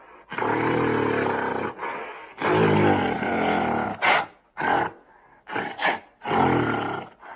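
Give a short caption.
Gorilla roars and grunts.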